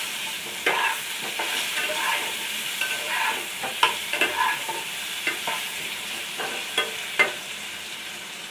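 Whole boiled potatoes sizzling in hot oil in a nonstick kadai while a steel spatula stirs and turns them, with scattered scrapes and clinks against the pan. The stirring stops near the end, leaving a quieter sizzle.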